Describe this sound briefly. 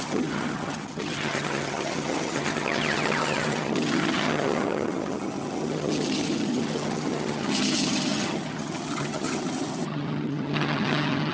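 Film battle soundtrack: dense rifle and machine-gun fire, many shots overlapping.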